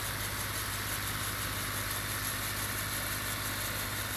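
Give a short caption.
Tractor diesel engine running steadily.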